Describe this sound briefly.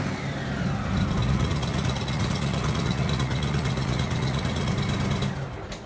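Indian Thunder Stroke 111 air-cooled V-twin of a 2015 Indian Chief Classic idling and being revved on the throttle, the revs rising and falling back several times.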